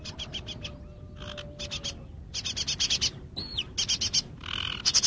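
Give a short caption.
Frogs calling in short, rapid, rattling pulsed trills, one after another with brief gaps.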